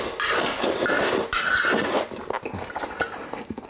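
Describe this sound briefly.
Metal spoon clinking and scraping against a yellow metal ramyun pot lid used as a plate, with slurping of noodles and broth from the spoon.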